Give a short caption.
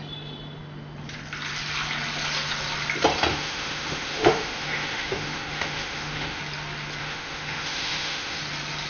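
Potato fries deep-frying in hot oil in an iron kadhai: a steady sizzle, with a spoon clinking now and then against steel vessels.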